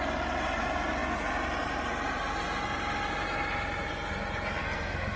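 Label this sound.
helicopter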